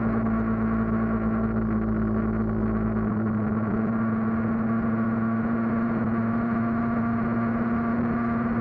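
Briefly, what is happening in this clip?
Vehicle engine running at a steady cruise, heard from on board, an even hum over road noise.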